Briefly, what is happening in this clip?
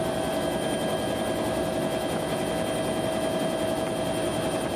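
Helicopter in steady flight heard from inside the cabin: a constant loud rotor and engine drone with thin, steady high whines on top.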